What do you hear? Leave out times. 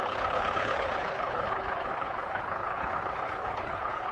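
Flatbed tow truck's engine running steadily at idle.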